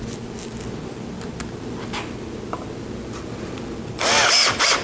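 Cordless drill-driver driving a screw through a T-track into a plywood fence: quiet for most of the time, then about four seconds in one longer run of the motor followed by two short bursts as the screw seats.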